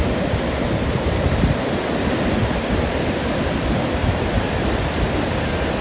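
Steady wind buffeting the microphone over the continuous wash of ocean surf.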